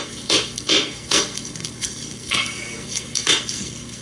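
Bare hands patting and slapping a ball of cookie dough: three sharp slaps in the first second and a half, then two fainter ones.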